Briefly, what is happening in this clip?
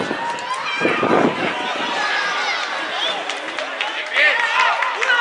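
Football players and spectators shouting and calling on an outdoor pitch, several voices overlapping with no clear words.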